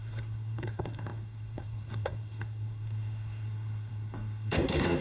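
Light, scattered clicks and taps as a copper-foiled stained glass box is handled on the work table, then a short, louder rattle of glass near the end as the piece is shifted. A steady low electrical hum runs underneath.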